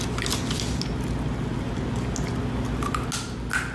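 A person chewing a crunchy snack stick with the mouth closed: soft wet mouth sounds and scattered small crunches, a little louder near the end, over a steady low electrical hum.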